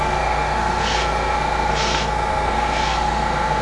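An airbrush gives three short hisses, about a second apart, as it sprays single dots of paint. Under them an air compressor runs with a steady hum.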